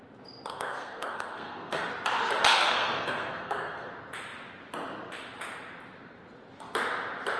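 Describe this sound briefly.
Table tennis play: a celluloid ping-pong ball knocking sharply off paddles and the table in a string of clicks, each ringing on in the hall's echo.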